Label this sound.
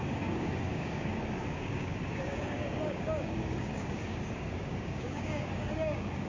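bus engine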